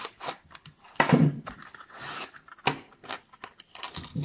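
Hard clear-plastic lure box being slid out of its cardboard sleeve and handled: a string of crackles, scrapes and clicks, loudest a little over a second in.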